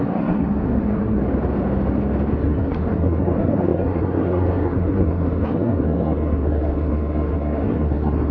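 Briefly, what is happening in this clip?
A light aircraft's engine and propeller running in a steady drone, its pitch stepping up and down as power is changed.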